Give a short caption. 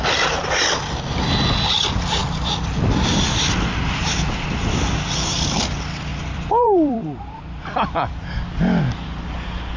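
Steady wind rumble on the microphone.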